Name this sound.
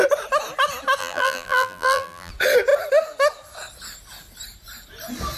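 laughter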